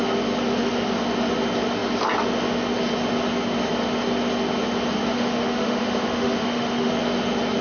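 Steady mechanical hum of running equipment with a fixed low tone, unchanging throughout. One short sharp sound a little under two and a half seconds in.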